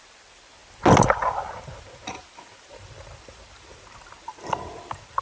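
A band-powered speargun firing underwater: one sharp, loud crack about a second in as the rubbers release the shaft. Fainter clicks and knocks follow, from the slack bands, the shaft and the line.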